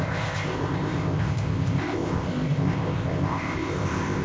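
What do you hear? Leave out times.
Bilcross race car's engine heard from inside the stripped, roll-caged cabin while racing on a dirt track, pulling hard with the revs climbing and falling as the driver accelerates, lifts for corners and changes gear. The revs drop sharply several times and build back up.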